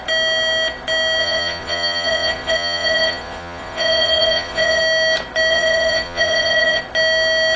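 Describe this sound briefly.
IBM PS/2 motherboard's speaker beeping out a register readback from a custom debug BIOS.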